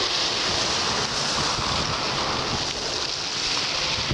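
Small sea waves washing onto a shingle beach, with wind buffeting the microphone in a steady low rumble.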